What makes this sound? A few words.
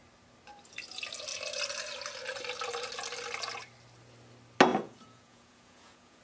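liquid pouring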